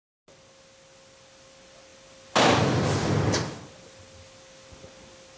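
A faint steady hum, then a sudden thump about two and a half seconds in, followed by about a second of fading rustling noise.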